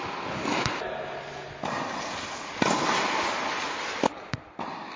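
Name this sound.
tennis ball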